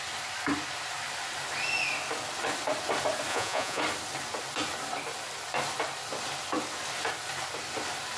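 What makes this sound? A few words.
frying food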